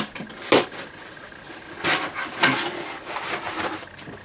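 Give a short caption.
Cardboard box being opened by hand: a few sharp clicks.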